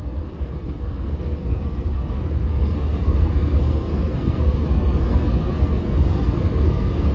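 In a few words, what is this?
train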